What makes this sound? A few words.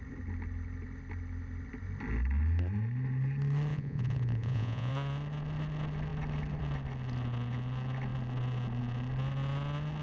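snowmobile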